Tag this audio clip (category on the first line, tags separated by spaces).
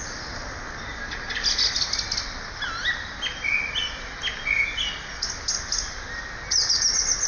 Soundscapes > Nature
weather-data nature sound-installation data-to-sound artistic-intervention phenological-recording